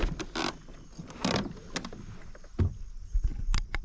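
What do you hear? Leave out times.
Kayak paddle strokes through shallow, grass-choked water: irregular swishes and splashes of the blades, with scattered sharp knocks.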